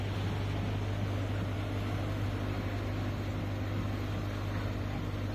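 Mahindra Arjun 605 tractor's diesel engine running steadily under load, powering a tractor-mounted mini harvester combine, with a strong steady low hum.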